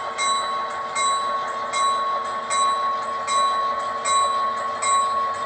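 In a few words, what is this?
model train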